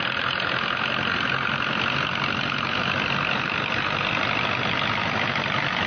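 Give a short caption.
Vintage Ford farm tractor's engine running steadily under load as it drags a weighted transfer sled through the dirt.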